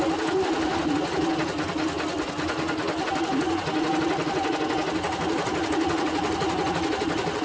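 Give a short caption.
CNY portable embroidery machine stitching out a design, its needle mechanism and moving hoop running steadily without a stop.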